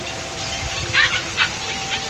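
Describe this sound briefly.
A dog yapping.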